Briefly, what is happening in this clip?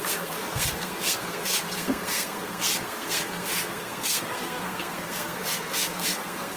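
Honeybee swarm humming steadily, with a run of brief dry scratching sounds over the hum and two soft low thumps.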